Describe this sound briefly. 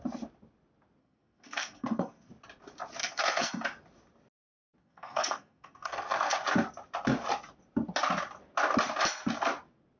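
Handling noise from an airsoft rifle and costume gear.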